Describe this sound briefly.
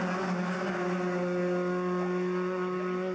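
Race-prepared Volkswagen Golf Mk1 hill-climb car in the 2-litre class at full throttle, its engine note held high and steady.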